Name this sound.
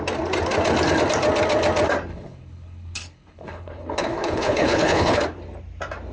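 sewing machine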